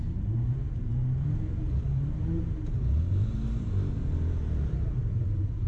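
Bajaj Pulsar's single-cylinder motorcycle engine running, its pitch rising and falling a few times over the middle seconds as the throttle is blipped, then settling back to a steady idle.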